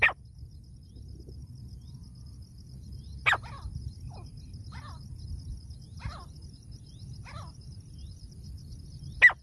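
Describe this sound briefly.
Male grey francolin calling.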